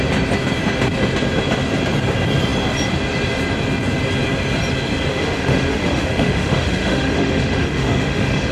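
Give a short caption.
Empty coal hopper cars of a long freight train rolling past, a steady rumble and clickety-clack of steel wheels over the rail, with a few thin, steady high ringing tones from the wheels over it.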